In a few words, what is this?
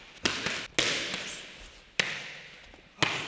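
pad strikes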